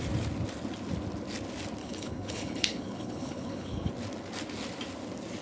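Clear plastic wrap crinkling and rustling as a folded metal tripod easel is slid out of it, with a couple of sharp clicks along the way.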